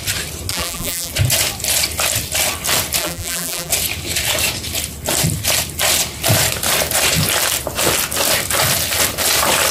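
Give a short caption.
Gloved hands working red chili seasoning paste into salted napa cabbage leaves in a plastic bowl for kimchi: an irregular run of soft crinkling, rustling and wet smearing noises.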